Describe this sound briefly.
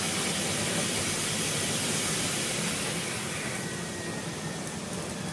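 Cabin sound of a Scania N230UB single-decker bus under way: diesel engine running under steady road and tyre noise.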